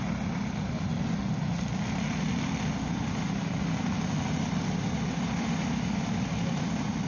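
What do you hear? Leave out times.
A pack of racing go-karts with Briggs & Stratton Animal four-stroke single-cylinder engines, running together in a steady drone.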